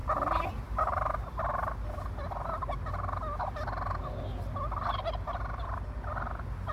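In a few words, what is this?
turkey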